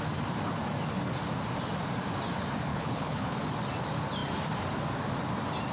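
Steady faint outdoor background hiss with a few short, high bird chirps, one of them falling in pitch about four seconds in.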